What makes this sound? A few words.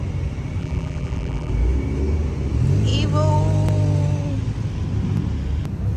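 car engine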